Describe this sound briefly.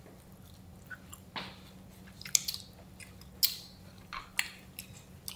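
Close-up chewing of hard, crunchy chicharrones (fried pork rinds).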